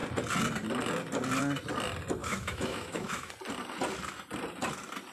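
Hand pruning saw cutting through a cacao tree branch, in rhythmic back-and-forth rasping strokes about twice a second.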